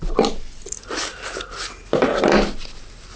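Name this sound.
fabric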